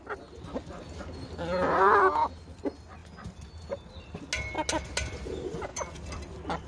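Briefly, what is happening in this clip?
Chickens in a pen.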